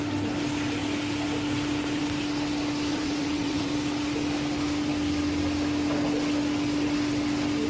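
Steady rush of running water with a constant low hum.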